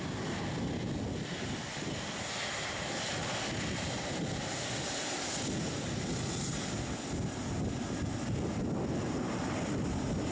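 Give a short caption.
Airliner engines running loud and steady, a rushing rumble with a thin high whine, mixed with wind buffeting the microphone.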